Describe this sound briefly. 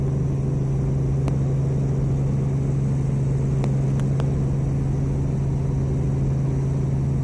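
Helicopter engine and rotors running, a loud steady drone with a constant low hum.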